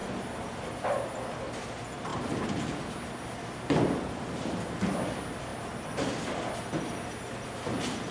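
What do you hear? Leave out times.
Bowling alley din: a steady rumble of bowling balls rolling down the lanes, broken by about eight sharp knocks and clatters of balls and pins.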